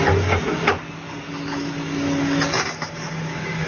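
Heavy machine's diesel engine running steadily, with a few short, sharp knocks.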